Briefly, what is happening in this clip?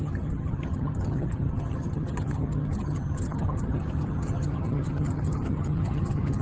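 Light, irregular patter of footsteps and a dog's paws on damp pavement over a steady low rumble.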